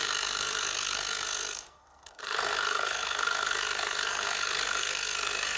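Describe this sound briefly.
Round tungsten carbide cutter on a TurnMaster turning tool cutting the outside of a cross-grain bowl blank spinning on a wood lathe: a steady rushing scrape as shavings come off, broken by three short gaps.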